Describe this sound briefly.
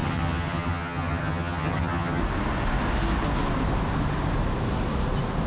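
Street traffic.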